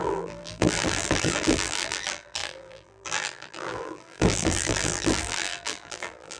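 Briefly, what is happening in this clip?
Gloved punches striking a 100-pound heavy bag in repeated bursts of several blows.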